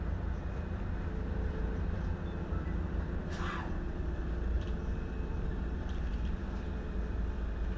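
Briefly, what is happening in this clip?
Mercedes-Benz O 405 N city bus running, its engine note rising and falling as it pulls away and changes speed.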